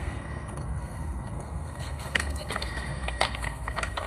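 Handling noise from small parts and their packaging on a workbench: scattered sharp clicks and light crinkling over a low steady background rumble, with the clicks coming more often in the second half.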